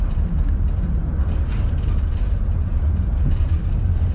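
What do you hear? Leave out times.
Steady low rumble of a railway carriage running along the track, heard from inside the carriage, with a few faint clicks.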